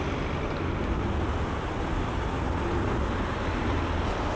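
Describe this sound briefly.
Road traffic at a city intersection.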